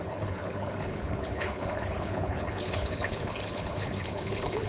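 Water poured from a plastic pitcher into a stainless-steel pot of chicken pieces, a steady splashing pour starting about three seconds in: the water that will become the soup's broth. A low steady hum runs underneath.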